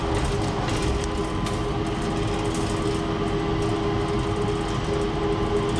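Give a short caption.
Changi Airport Skytrain, a driverless rubber-tyred people mover, running at steady speed along its guideway, heard from inside the car: a steady rumble with two steady humming tones.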